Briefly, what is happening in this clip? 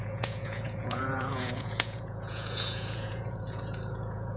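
Small handling noises of salt being pinched from a crinkly plastic packet and sprinkled by hand: scattered light clicks and rustles over a steady low hum.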